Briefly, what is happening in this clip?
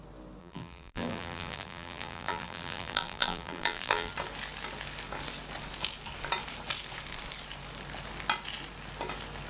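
Shredded potato frying in a pan of hot fat: a steady sizzle with frequent sharp pops and crackles.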